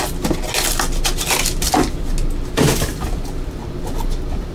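Light handling noises at a table: scattered soft clicks and rustles, with a sharper knock a little over two and a half seconds in.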